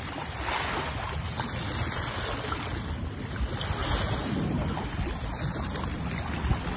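Low, steady rumbling noise of wind buffeting the microphone, with sea wash beneath it.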